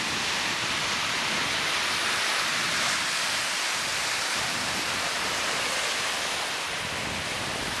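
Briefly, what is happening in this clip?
Small freshwater waves on Lake Michigan breaking and washing up a sandy beach in a steady wash of surf, with wind buffeting the microphone in a low fluttering rumble.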